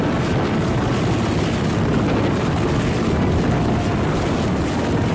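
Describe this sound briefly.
Navy Sikorsky H-60 Seahawk helicopter hovering close by: its rotor and turbine engines make a loud, steady wash of noise.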